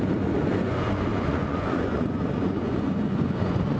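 Motorcycle engine running steadily at cruising speed, with wind rushing over the microphone.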